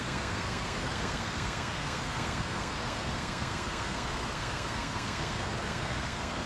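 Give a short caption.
Steady, even rush of water tumbling over small waterfall cascades.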